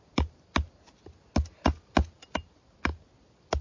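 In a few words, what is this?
hatchet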